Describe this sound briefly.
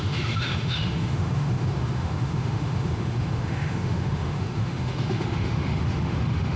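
Steady low outdoor rumble.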